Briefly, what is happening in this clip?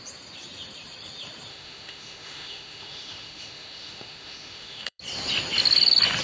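Steady high-pitched insect chorus of crickets or cicadas.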